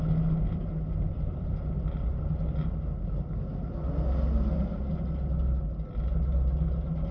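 Race truck's engine running low and steady at crawling speed, with one sharp click near the end.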